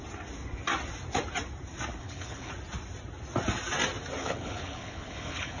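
Snow shovel scraping and pushing snow across a driveway in several short strokes, over a steady low rumble of wind on the microphone.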